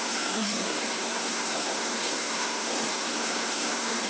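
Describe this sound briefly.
Handheld electric hair dryer running steadily, blowing air onto a wet silk-screen frame to dry the washed-out stencil.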